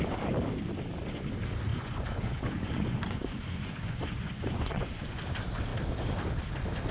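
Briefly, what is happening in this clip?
Strong wind buffeting the microphone over the continuous rush of waves and water streaming along the hull of a sailboat under way in rough open sea.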